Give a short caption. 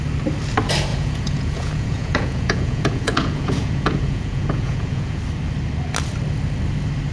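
Hand tools clicking and knocking against the metal jet pump housing of a personal watercraft while its propeller is being worked loose: irregular sharp clicks.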